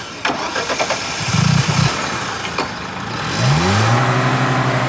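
A few sharp clicks, then a car engine: a loud low burst as it catches, and from about three and a half seconds in its pitch rises and settles into a steady run.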